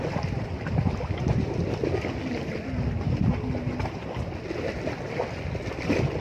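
Shallow sea water lapping and splashing against a rocky shore around a person bathing, under a steady rush of wind on the microphone, with a few brief faint voices.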